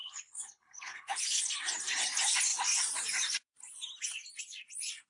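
Harsh, noisy cries of a young monkey in bursts, the longest lasting about two seconds, cutting off suddenly about three and a half seconds in, then a few shorter cries.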